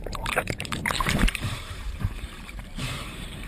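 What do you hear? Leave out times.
Water splashing and gurgling against a camera dunked under the surface and lifted back out.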